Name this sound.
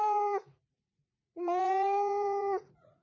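cat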